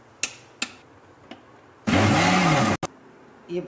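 Electric kitchen mixer grinder run in one short pulse of just under a second, grinding boiled raw mango into pulp: the motor whirs up and down, then cuts off abruptly. Two sharp clicks come before it and one just after.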